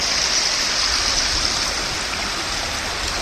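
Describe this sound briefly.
Small shallow brook flowing and babbling over stones in a steady, continuous rush of water.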